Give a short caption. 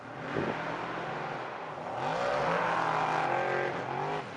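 Off-road monster-truck racers' engines revving hard, the pitch climbing and dropping back again and again as they accelerate and come off the throttle.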